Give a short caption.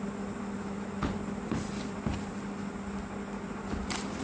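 Cardboard box being handled and its lid lifted off.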